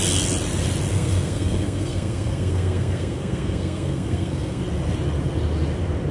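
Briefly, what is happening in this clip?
Steady low rumble of outdoor background noise.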